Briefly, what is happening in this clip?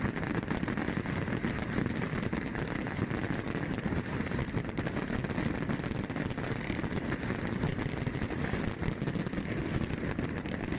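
Massed fireworks and firecrackers going off in a continuous crackle of rapid bangs.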